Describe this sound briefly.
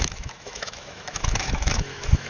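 Wire bird cage rattling and scraping in irregular bursts as a common kestrel attacks it and the caged European goldfinch flutters against the bars in panic, with a few short high chirps early on.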